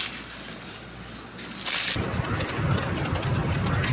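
Soft crinkle of the paper wrapping around a peach as it is handled, twice, the second time louder just before halfway. Then a knife peeling the peach's skin makes faint, quick ticks over a low hum.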